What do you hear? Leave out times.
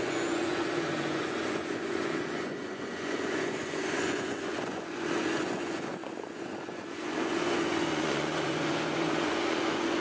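Longtail boat's engine running steadily under way over a rush of wind and water.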